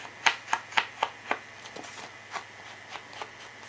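A run of light, sharp taps, about four a second, then a few fainter ones, as an ink pad is dabbed along the edge of a kraft cardstock panel to ink it.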